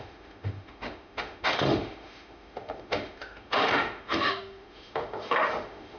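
Metal case of a PC Engines APU2C4 router board being forced open by hand: the lid scrapes and clicks as it is worked loose and slid off, with louder scrapes about two seconds in and near four seconds.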